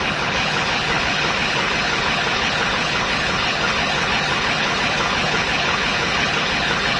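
White-noise test signal from a measurement generator played through a DIY soundbar, used to measure its bass response with a measurement microphone. It is a steady, even hiss at constant level.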